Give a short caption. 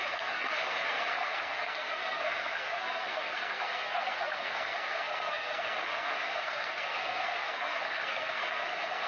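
Steady rush of running water picked up by a trail camera's microphone.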